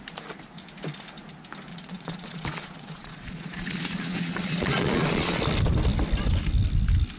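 A mountain bike riding past on a dirt singletrack: tyres rolling over the trail, with light clicks at first, building from about three and a half seconds in to a loud rumbling rush as the bike passes, then stopping abruptly near the end.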